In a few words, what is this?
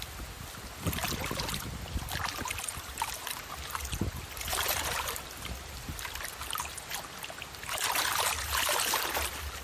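ship wake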